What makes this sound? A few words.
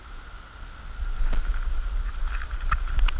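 wind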